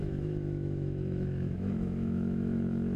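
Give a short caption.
Yamaha Jupiter MX single-cylinder four-stroke engine, bored up to 177 cc with a 62 mm piston, pulling on the road. Its note climbs steadily through each gear and drops at each of four gear changes as the motorcycle rides on.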